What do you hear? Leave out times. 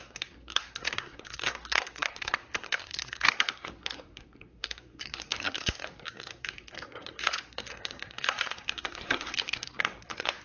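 Clear plastic packaging tray of a boxed action figure being handled and pried at.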